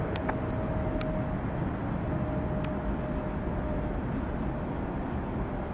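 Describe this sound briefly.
Street ambience at night, a steady low rumble of idling vehicles and city noise.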